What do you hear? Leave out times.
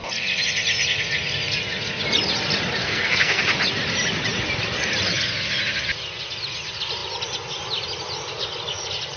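A mixed flock of common starlings and fieldfares chattering, a dense high-pitched twittering of many overlapping calls.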